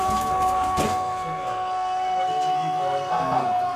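One long, steady, horn-like tone, falling slightly in pitch as it is held, with quieter voices underneath.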